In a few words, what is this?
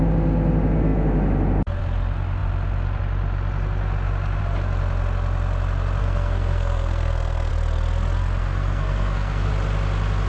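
tractor engine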